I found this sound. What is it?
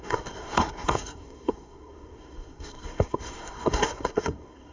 Sound effects > Objects / House appliances
OBJCont-Blue Snowball Microphone, CU Egg Carton, Open, Close Nicholas Judy TDC
An egg carton opening and closing.
Blue-Snowball, egg-carton, foley